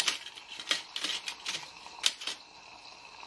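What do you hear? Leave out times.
Milky soup bubbling at a steady simmer in a small metal pot over an alcohol stove.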